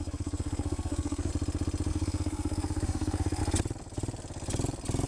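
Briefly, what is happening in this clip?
Four-wheeler (ATV) engine running under way on a rough dirt trail.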